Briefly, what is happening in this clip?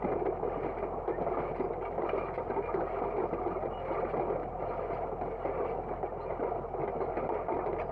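Disc harrow behind a Universal DT445 tractor, its discs cutting through dry, cloddy soil: a steady rattling noise with frequent sharp knocks and clicks from the metal gangs and clods, and the tractor engine running faintly underneath.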